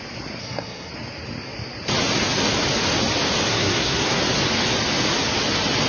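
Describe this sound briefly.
Waterfall pouring into a pool close by: a loud, steady rush of water with no rhythm.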